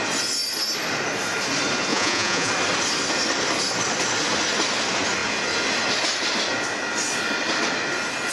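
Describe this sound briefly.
Union Pacific double-stack intermodal container train rolling steadily past: continuous rumble of steel wheels on rail with repeated clacks over the rail joints and a thin squeal from the wheels at times.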